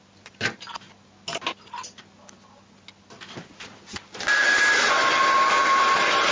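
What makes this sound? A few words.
hair dryer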